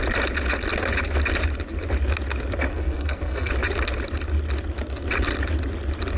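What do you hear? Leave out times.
Mountain bike riding fast along a dirt forest trail: a steady rumble of tyres on the dirt, the bike clattering and rattling over bumps, and wind buffeting the microphone.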